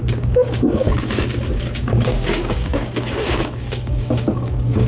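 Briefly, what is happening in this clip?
Clear plastic shrink wrap crinkling and crackling as it is peeled off a cardboard box, with irregular sharp crackles and light handling knocks.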